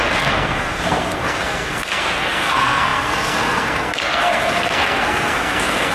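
Ice hockey play in an arena: skates and sticks on the ice with two sharp clacks, about two seconds apart, over players' and spectators' voices echoing in the rink.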